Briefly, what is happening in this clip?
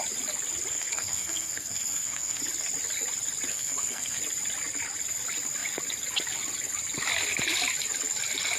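Muddy pond water sloshing and splashing as a person wades waist-deep and works a landing net.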